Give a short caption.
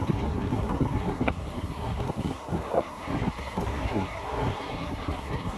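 Wind buffeting the microphone of a camera carried on a moving road bike: a loud, rough, low rumble with uneven gusts.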